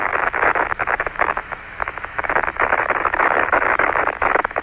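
Crackling static and hiss on the Apollo 17 air-to-ground radio loop, thin and band-limited, thick with rapid clicks between radio calls during the lunar module ascent.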